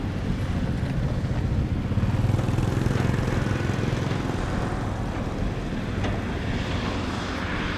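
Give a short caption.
Diesel engines of crawler excavators running steadily under load, with dump trucks alongside, making a continuous low engine sound.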